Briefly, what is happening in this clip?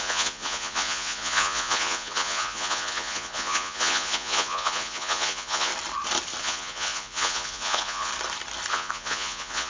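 Tissue paper crinkling and rustling as the thin folded layers of a paper flower are lifted and pulled apart by hand, a continuous run of small crackles.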